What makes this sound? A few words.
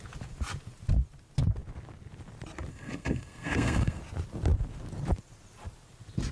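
knocks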